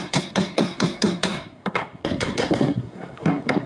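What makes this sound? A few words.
wooden block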